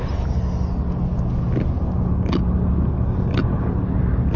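A steady low hum with four sharp clicks about a second apart.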